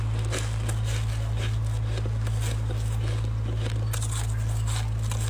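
Freezer frost crunching while being chewed and crackling as it is squeezed in a plastic-gloved hand: small crisp clicks throughout, with one sharper click about four seconds in. A steady low hum runs underneath.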